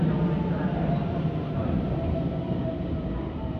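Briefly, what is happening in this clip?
Meitetsu 3100 and 3700 series electric train pulling into an underground station platform.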